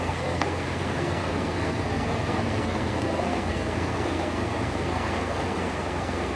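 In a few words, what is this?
ambient noise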